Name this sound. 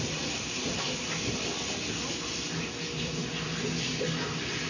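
faucet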